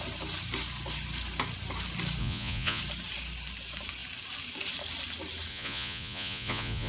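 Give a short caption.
Pigeon meat sizzling in a frying pan as it is stir-fried with wooden chopsticks, which tap and scrape against the pan.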